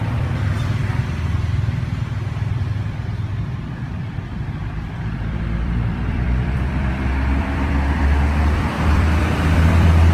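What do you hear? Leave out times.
Low engine rumble of motor traffic passing nearby, swelling and fading.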